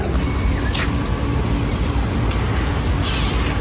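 Swimming-pool water lapping and trickling lightly around feet dangled in it, over a low steady rumble, with a brief click about a second in.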